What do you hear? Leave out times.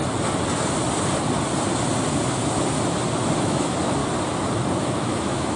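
Steady wash of surf and wind with a fishing boat's inboard engine running underneath as the boat comes in through the waves.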